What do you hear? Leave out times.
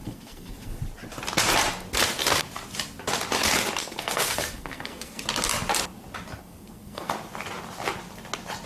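Paper McNuggets box rustling and crinkling as chicken nuggets are tipped out onto a wooden serving board. Irregular knocks and clatters come from food and sauce packets being set down on the wood.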